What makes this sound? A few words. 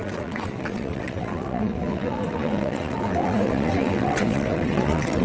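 crowd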